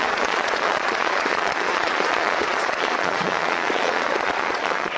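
Audience applauding, many hands clapping at a steady level, starting to die down near the end.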